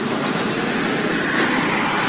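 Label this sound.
leaf litter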